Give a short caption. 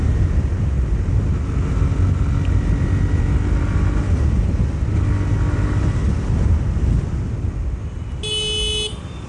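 A TVS Raider 125's single-cylinder engine running as the motorcycle rides at speed, under a heavy low rumble of wind on the microphone.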